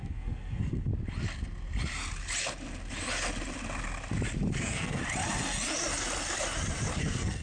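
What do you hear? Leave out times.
Kyosho Inferno RC buggy with a TP-Power 4050 2200kv brushless motor on 6S, driving through sand on paddle tires. The motor's whine rises and falls with throttle, mixed with the hiss of sprayed sand.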